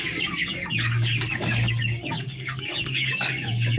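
A brood of young Brahma chicks peeping continuously, many short high chirps overlapping.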